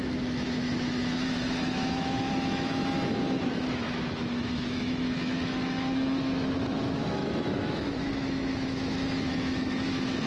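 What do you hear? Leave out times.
Sport motorcycle engine running hard at high revs, holding a fairly steady note that climbs and eases a little with the throttle.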